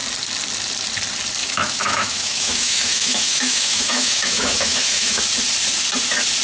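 Chopped onions frying in hot mustard oil in a kadhai, sizzling, while a spatula stirs and clicks against the pan. The sizzle grows louder about two and a half seconds in.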